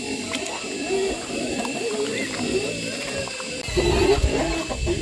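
Young wild boars grunting and squealing in short, bending calls, quiet at first and louder from about four seconds in.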